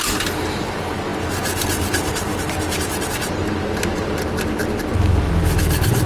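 Small brush scrubbing the surface of a graphics-card circuit board, a fast scratchy rubbing, to clean off corrosion left by leaked coolant. There is a sharp click about a third of half a second in, and the scrubbing is louder for about a second and a half past the middle.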